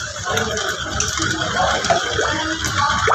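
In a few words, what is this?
mortar and pestle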